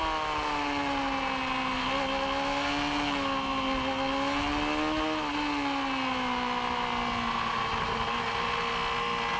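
Motorcycle engine running under way, its pitch easing down, picking up slightly, then easing off again as the throttle is rolled on and off.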